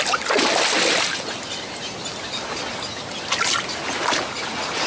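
Shallow water splashing as a wading egret stirs it and strikes at prey. A run of splashes and trickling comes in the first second, then two short splashes at about three and a half and four seconds in.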